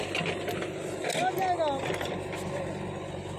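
Heavy diesel engine running steadily at idle, with a short human call about a second in.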